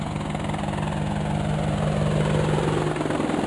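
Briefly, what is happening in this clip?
Quadcopter drone propellers whirring, a steady buzzing hum under a rushing hiss that grows louder.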